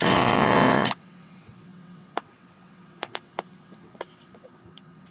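Small MEDO VP0625 diaphragm vacuum pump on a desoldering iron, switched on for about a second: a loud, steady hum while it sucks molten solder off a through-hole joint, then it cuts off. A few light clicks follow.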